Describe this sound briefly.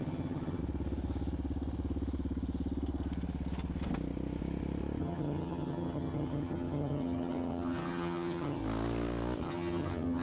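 Yamaha Raptor 700R quad's single-cylinder four-stroke engine running steadily under way.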